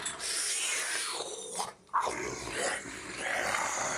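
Rough, breathy, growl-like vocal sounds in a few bursts, with a short break about two seconds in.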